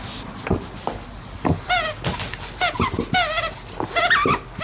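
A dog chewing a spiky rubber ball toy: teeth clicking and knocking on the rubber, with short high squeaks repeating from about two seconds in.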